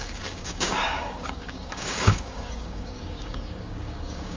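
Rustling handling noise close to the microphone in two short bursts, the second ending in a sharp knock about two seconds in. A faint steady low hum follows.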